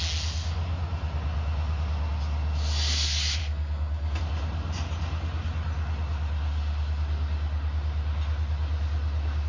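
Diesel freight locomotives running with a loud, steady, pulsing low rumble as a freight train moves through the yard. Two short bursts of air hiss come at the start and about two and a half seconds in.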